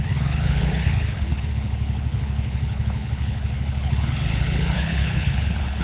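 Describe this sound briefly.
Adventure motorcycle's engine running on a rocky dirt trail, its pitch rising and falling with the throttle, with scattered clattering knocks.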